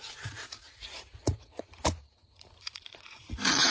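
Handling noise: rubbing and rustling, two sharp knocks about one and a half seconds in, then a loud scraping rustle near the end.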